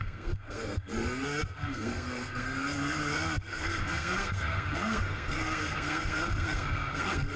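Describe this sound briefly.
Minibike engine heard close up from on board, revving up and falling back again and again as the rider accelerates and slows along a rough dirt trail. Scattered knocks and rattles come from the bike over bumps, under a steady low rumble.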